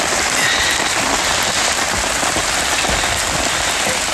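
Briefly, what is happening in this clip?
Steady rain falling on the campsite's canvas tarp and tents.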